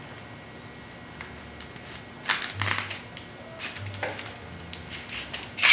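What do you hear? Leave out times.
Stiff broomcorn straw rustling and scraping as a broom is hand-stitched with a needle and twine, the twine pulled through the bound straw. The strokes come at irregular intervals.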